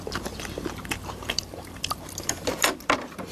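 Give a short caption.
Close-up eating sounds of people chewing braised sea squirt with noodles: slurping, chewing, and chopsticks clicking against the dishes, in many short clicks with a couple of longer slurps.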